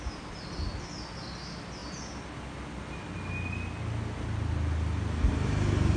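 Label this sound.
background noise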